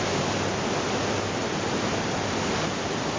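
Ocean surf breaking on a rocky beach: a loud, steady rush of wave noise with no distinct events.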